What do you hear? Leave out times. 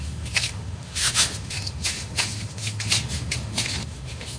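Gloved hands rubbing and smoothing water-activated FireWrap HRD fiber-and-resin tape wrapped around a tool handle, a continuous crackly, scratchy rubbing as the wet resin is worked into the wrap.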